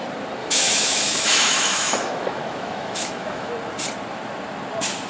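A stationary R62A subway train venting compressed air from its brakes. There is a loud hiss lasting about a second and a half, then four short hisses over the next few seconds.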